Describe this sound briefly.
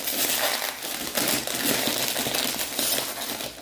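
Crinkly foil bag of Ruffles potato chips being shaken and handled, crinkling throughout with many sharp crackles.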